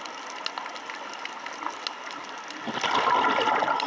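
Underwater ambience with scattered sharp clicks. About three seconds in comes a louder rush of bubbling as a scuba diver breathes out through the regulator.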